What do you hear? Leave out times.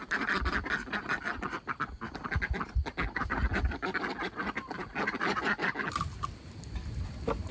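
A wood fire burning with a low rumble and scattered crackles.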